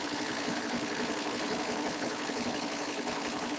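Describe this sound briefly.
Cordless drill boring a long bit up through a wooden joist, running steadily in several long runs broken by short pauses.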